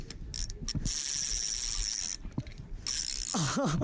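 Spinning reel cranked while fighting a hooked carp: the gears and drag clicking and whirring, with a steady high buzz from about half a second in lasting nearly two seconds. A brief, louder wavering tone comes near the end.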